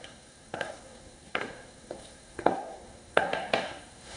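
A spoon knocking against the side of a bowl about seven times, at an irregular pace, while turning bread fingers in thick gram-flour batter.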